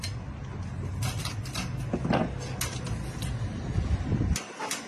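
Scattered light clicks and taps from a band saw blade sharpener being adjusted by hand, its motor switched off, over a steady low rumble that cuts off suddenly near the end.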